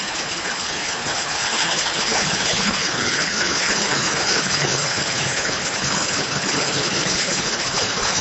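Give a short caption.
Tri-ang Hornby model trains running on the layout's track: a steady rolling rumble of wheels on the rails.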